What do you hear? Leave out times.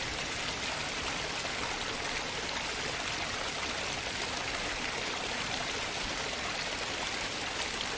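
Waterfall pouring, a steady, unbroken rushing of falling water.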